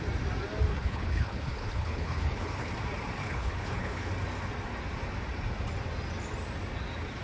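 Jet aircraft engine noise: a steady rushing sound over a low, uneven rumble, with a few dull thumps about half a second in.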